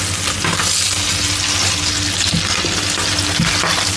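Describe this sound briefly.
Almond-flour-coated lemon sole fillets sizzling steadily in hot olive oil and butter in a frying pan, with occasional clicks and scrapes of a slotted spatula as the fillets are turned.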